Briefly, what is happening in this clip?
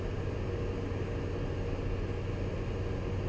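Steady cockpit noise of an airliner in the climb: engine and airflow noise with a steady low hum and a fainter higher tone running through it.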